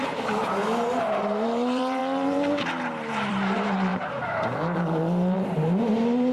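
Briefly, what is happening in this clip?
Drift car sliding at full lock: its engine revs hard up and down through the drift.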